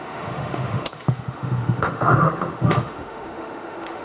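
Low hum from a homemade valve amplifier and small speaker, with a few sharp clicks and soft knocks.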